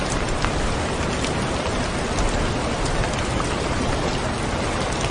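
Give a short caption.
Heavy rain falling steadily, a dense even hiss of drops splashing on a wet surface.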